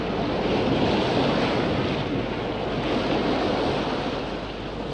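Sea waves washing in, a steady rush of surf that swells and eases in slow surges.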